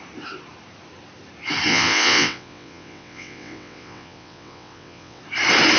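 A person's breath heard twice, about four seconds apart, each lasting under a second, against near silence.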